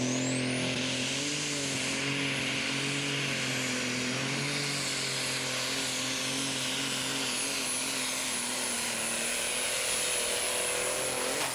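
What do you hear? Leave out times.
Modified pulling tractor's engine at full throttle hauling a weight-transfer sled.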